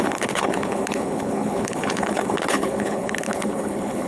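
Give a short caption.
Car driving at low speed, heard from inside the cabin: a steady noise that slowly gets quieter.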